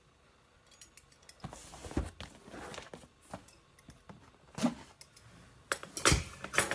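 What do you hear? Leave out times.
A large cardboard box being handled and opened on a tabletop: scraping and rustling of the cardboard with knocks against the surface.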